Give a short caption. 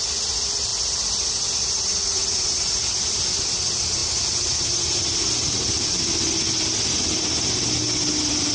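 A steady, high-pitched chorus of insects.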